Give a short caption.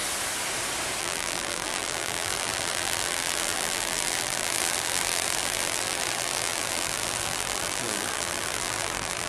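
Ocean surf breaking steadily, with wind rumbling on the microphone.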